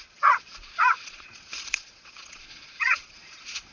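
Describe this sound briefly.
Hunting hound giving tongue while chasing a hare.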